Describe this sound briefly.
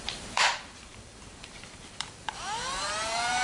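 A few sharp plastic clicks as the housing of a Ferm cordless rotary multitool is pressed shut.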